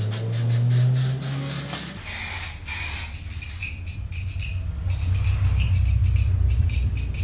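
Aerosol spray-paint can spraying in short hissing bursts, fewer in the second half, over a low steady hum. The can is not spraying as it should, which the painter puts down to having shaken it wrong.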